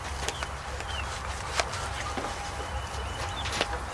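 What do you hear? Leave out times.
Chickens clucking and birds chirping in the background, faint and scattered throughout, with a few sharp clicks and knocks as a garden hose and its spigot fittings are handled.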